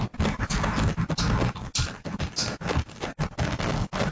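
Irregular clicking and scratchy rustling from a computer mouse and keyboard being worked at a desk, with one louder click about two seconds in.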